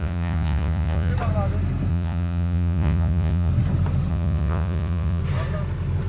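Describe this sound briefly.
Excavator's diesel engine running steadily with an even low hum, a few short clicks and knocks over it.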